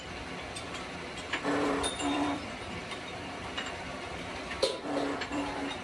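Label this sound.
machine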